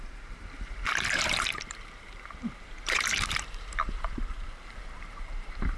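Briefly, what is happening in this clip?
Fast river water splashing over and against a small craft held on a highline, in three loud bursts, the last a quick cluster of splashes. Under it runs a steady rumble of wind and current on the microphone.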